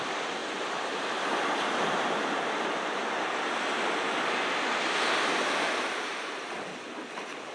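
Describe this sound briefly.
Ocean surf washing onto a beach.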